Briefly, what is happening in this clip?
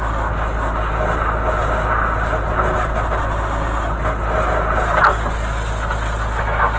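Steady hiss of a pressurised spray gun misting termiticide in a subfloor crawlspace, over a low steady hum, with a few brief knocks.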